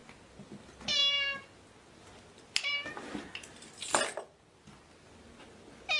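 Kitten meowing three times, each a short high call that falls in pitch. About three and a half seconds in, a brief burst of scratchy noise, the loudest moment.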